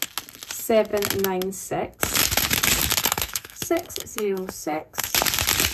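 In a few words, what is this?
plastic bag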